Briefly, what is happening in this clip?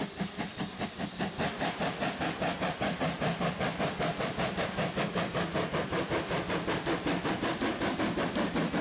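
Steam locomotive, the 1500 class pannier tank No.1501, working under power with rapid, even exhaust beats that grow louder as it approaches.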